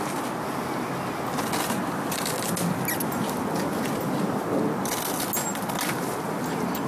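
Chocolate Labradors gnawing and tugging at a stale baguette, with rustling and scattered sharp crunches of the hard crust, the loudest about two and a half seconds in and a few more around five and a half seconds in.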